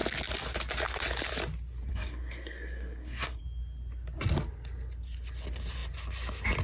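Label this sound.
foil wrapper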